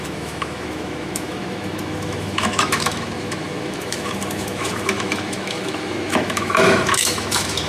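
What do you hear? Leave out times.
Electrical cable ends being stripped by hand with metal hand tools: irregular clicks, snips and scraping, with a few sharper clacks.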